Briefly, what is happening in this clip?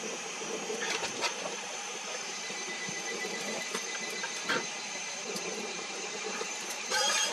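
Scattered clinks and knocks of a metal cup and bottle being handled on a wooden log table.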